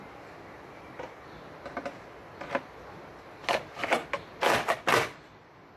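Plastic blade guard being fitted over a cordless hedge trimmer's toothed blade: scattered light clicks, then a quick run of louder clacks, the two loudest about five seconds in.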